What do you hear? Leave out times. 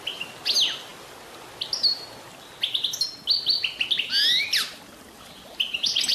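European goldfinch singing.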